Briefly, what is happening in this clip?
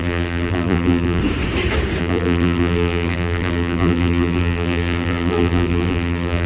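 Freight oil train of tank cars rolling past at close range: a steady rumble of wheels on rail with repeated clicks as the wheels cross rail joints.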